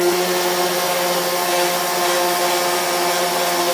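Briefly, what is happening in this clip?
Light wooden clicks and taps as walnut strips are pressed into a lattice grate.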